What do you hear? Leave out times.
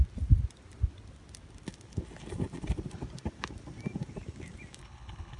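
Soft knocks and rustling from handling a wooden stick spit of birds roasting over a campfire, with scattered sharp crackles from the smouldering embers.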